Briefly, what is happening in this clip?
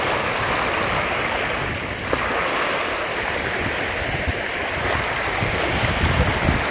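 Steady wash of small waves on a lake shore, with wind buffeting the microphone in uneven low gusts.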